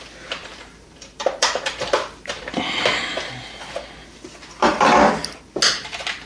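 Plastic clips of a GM instrument cluster's lens and bezel clicking and snapping as they are pried loose with a screwdriver, with some scraping of plastic. A louder plastic clatter comes about four and a half seconds in as the bezel comes free.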